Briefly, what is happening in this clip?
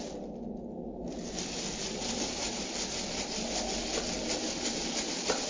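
Rustling from clear plastic gloves and light clicks and knocks from a plastic laser toner cartridge (for an HP LaserJet 402dn) as it is turned over and handled; a steady rustling noise with occasional sharp clicks.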